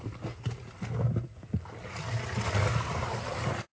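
Wet cloth being squeezed and worked by hand in dye and mud: wet squelching and sloshing with small irregular knocks, cutting off abruptly near the end.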